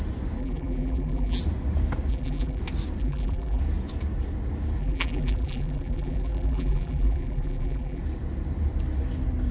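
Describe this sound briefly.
Car driving on a paved road, heard from inside the cabin: a steady low rumble of tyres and engine.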